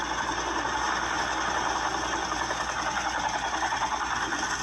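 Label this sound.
helicopter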